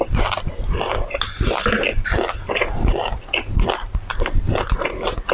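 Close-miked chewing of a mouthful of dry black sesame seeds: a dense, irregular crackle of tiny crunches.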